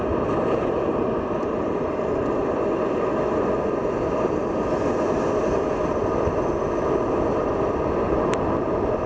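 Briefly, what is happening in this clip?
Steady engine and road noise of a BMW heard from inside its cabin while it is driven through corners at moderate speed.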